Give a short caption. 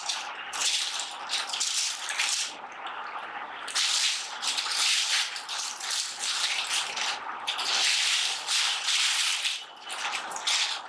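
Cardboard box and plastic wrapping rustling and crinkling in irregular bursts as an audio mixer is unpacked by hand.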